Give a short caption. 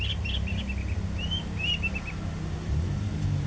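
Long-tailed shrike (cendet) calling its "toet toet tet tet" phrase. Each phrase is a few sharp notes.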